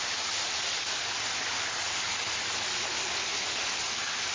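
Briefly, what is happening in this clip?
Steady rush of running water from a garden pond's water feature, growing slightly fainter.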